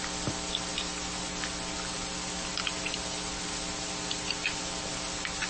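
Steady low hum with faint, scattered clicks and ticks.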